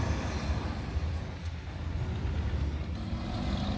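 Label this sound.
truck air horn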